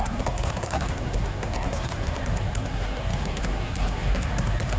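Computer keyboard being typed on, keys clicking in quick, irregular succession.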